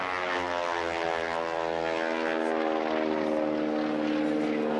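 Propeller airplane's engine droning overhead: a steady, pitched engine tone holding level as the aircraft climbs.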